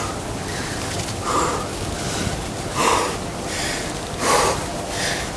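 A rock climber breathing hard with effort, five sharp exhales about every second and a half.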